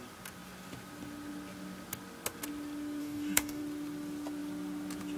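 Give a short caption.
A few scattered sharp clicks of computer keys and a mouse while a search is made, over a low steady hum.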